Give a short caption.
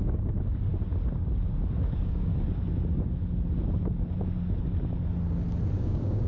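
Jet ski engine running under way, its pitch stepping up and down now and then, with heavy wind buffeting the microphone.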